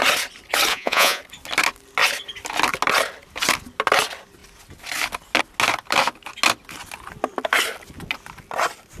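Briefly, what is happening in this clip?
Plastic parts-organiser cases and clip-handled plastic storage boxes slid one after another into the slots of a plywood rack: a long run of irregular clacks, knocks and scrapes of plastic on wood.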